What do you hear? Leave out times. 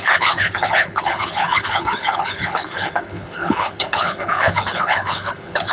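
Metal spoon stirring cornflour into milk in a small ceramic bowl, scraping and clinking quickly against the bowl.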